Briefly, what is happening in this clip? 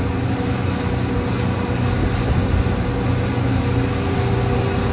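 Sennebogen material handler's diesel engine and hydraulics running steadily under load as the grab handles scrap, heard from inside the operator's cab.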